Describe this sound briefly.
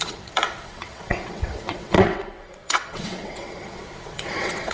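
Hand tools, a wrench and Torx socket, clinking and knocking against the ATV engine's aluminium oil filter cover while its bolts are undone. There is a string of separate metallic clicks.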